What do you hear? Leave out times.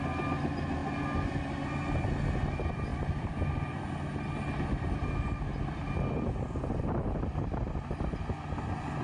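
Shantui crawler bulldozer's diesel engine running under load as it pushes mud, its pitch shifting a few times.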